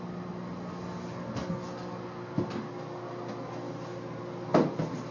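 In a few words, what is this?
knocks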